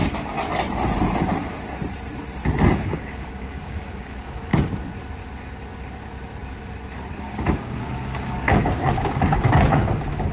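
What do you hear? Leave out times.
A Mack garbage truck with a McNeilus rear loader running while the hopper is loaded and packed, its engine and hydraulics working steadily. Several sharp bangs come at irregular moments, with swells of noise between them.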